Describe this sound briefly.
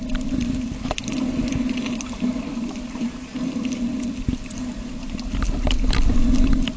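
Muffled underwater sound picked up by a submerged camera: a steady low rumble of water movement with a wavering low hum, a few louder swells and scattered sharp clicks.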